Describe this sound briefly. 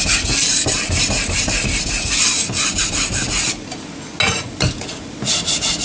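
Carbon-steel knife blade scraping back and forth on a wet King 1000-grit water stone in quick, even strokes, setting the edge.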